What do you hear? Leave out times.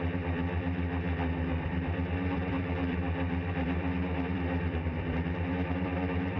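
Quadcopter's electric motors and propellers whirring, heard from a camera mounted on the craft. The pitch wavers and dips briefly a few times as the throttle is adjusted in flight.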